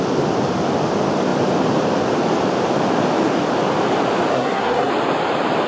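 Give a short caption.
Steady rush of the Vydra mountain river's flowing water.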